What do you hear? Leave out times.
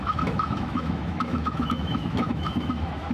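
Scout marching band's bass drums and snare drums playing a steady, dense marching beat.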